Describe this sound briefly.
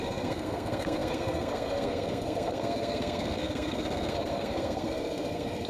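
Motorcycle engine running steadily on a downhill rocky dirt track, heard from a helmet-mounted camera.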